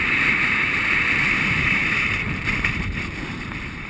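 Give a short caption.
Edges sliding and scraping over packed snow on a fast downhill run, a steady hiss with wind buffeting the microphone.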